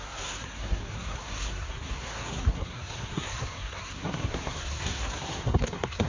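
Strong wind gusting across a phone's microphone, a rough low rumbling over a steady rushing hiss.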